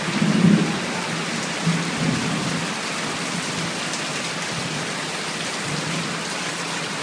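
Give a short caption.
Heavy rain pouring onto a corrugated metal shed roof and streaming off its edges, a dense, steady hiss.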